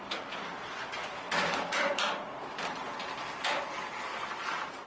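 Stainless-steel under-sink cabinet doors being opened and handled, with a series of sharp metal clicks and knocks from the latches and panels. The loudest cluster comes about a second and a half to two and a half seconds in.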